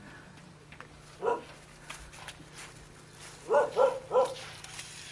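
A dog barking: one bark about one and a half seconds in, then three quick barks near the end, over faint clicks and knocks.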